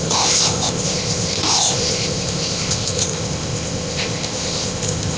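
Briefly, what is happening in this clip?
Metal spoon clinking and scraping against a ceramic bowl and a salted egg's shell while rice porridge is eaten: a few sharp clinks and three short scrapes, over a steady low hum.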